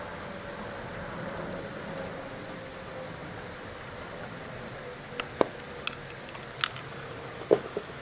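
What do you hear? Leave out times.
Steady rain falling on roofs, a continuous even hiss.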